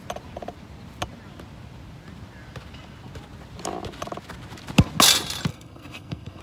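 A soccer ball struck hard with the laces gives one sharp, loud thump about five seconds in, followed at once by the ball hitting a chain-link fence with a brief rattle. Before the shot come light footsteps and dribbling touches on artificial turf.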